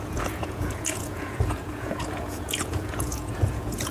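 A person chewing a mouthful of rice and chicken curry, faint, with scattered small wet mouth clicks and a couple of sharper ones about one and a half and three and a half seconds in.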